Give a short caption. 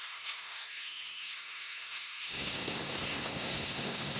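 Compressed air hissing from a blow gun as an engine air filter element is blown clean.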